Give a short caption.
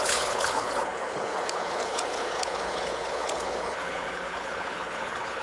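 Fishing boat's engine running steadily, with water washing against the hull.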